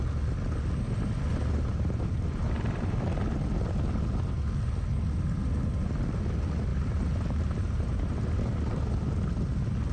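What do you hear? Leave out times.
Single-seat turbine-powered experimental helicopter (an Eagle R&D design) in flight, heard from inside the cockpit: a steady, loud rotor and turbine drone, heaviest at the low end.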